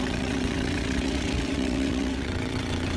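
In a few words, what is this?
boat engine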